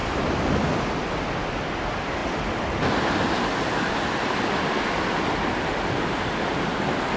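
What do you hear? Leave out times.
Gulf of Mexico surf washing and breaking onto a sandy beach in a steady rush.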